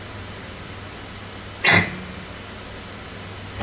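A single sharp snap about two seconds in, with a short decay: a light 16-pound barebow recurve being shot, the string released and the arrow leaving. A faint low hum runs underneath.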